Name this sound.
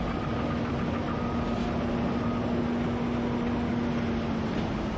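bulldozer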